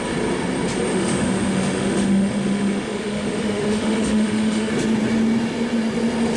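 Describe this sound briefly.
Class 390 Pendolino electric train running along the platform, a steady loud rumble of wheels on rail.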